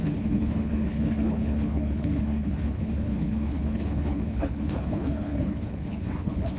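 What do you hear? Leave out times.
Thalys TGV high-speed train running, heard inside a passenger car: a steady low rumble with a constant hum and occasional faint clicks.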